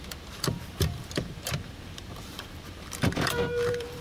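Steering-wheel airbag module being pushed into the hub of a Holden Commodore's wheel, snapping home with a few sharp clicks in the first two seconds. About three seconds in, the car's horn sounds once, a steady tone held for about a second, as the freshly refitted horn pad is tested.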